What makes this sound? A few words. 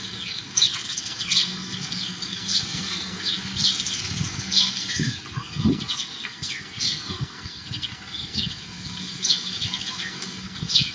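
bird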